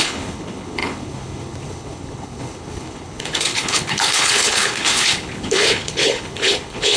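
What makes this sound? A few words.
needle on paper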